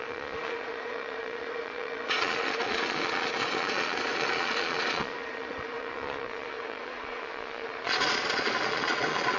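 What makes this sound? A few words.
arc welder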